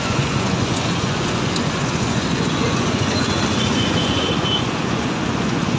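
Steady outdoor din of road traffic mixed with a large flock of feral rock pigeons, with a faint distant vehicle horn near the middle.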